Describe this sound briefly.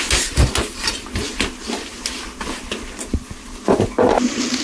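Hand tools scraping and knocking against packed earth in irregular strokes.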